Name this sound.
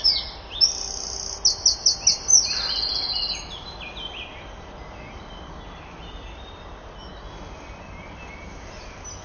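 bird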